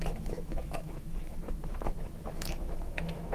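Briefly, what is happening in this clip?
Close-miked chewing of a soft cream-filled bun, with many small wet mouth clicks and smacks in an irregular run.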